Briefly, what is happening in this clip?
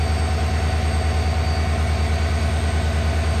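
WDP4D diesel locomotive's EMD 710 two-stroke V16 engine, heard through its open engine-room hatch, running steadily at a constant speed with a deep hum and steady whining tones.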